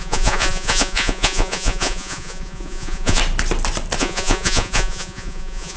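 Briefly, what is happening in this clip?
A deck of tarot cards shuffled by hand: quick runs of card-on-card clicks and slaps, broken by short pauses.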